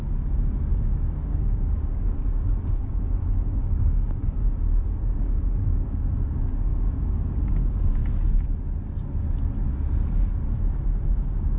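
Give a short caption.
A car driving: a steady low rumble of engine and tyre noise.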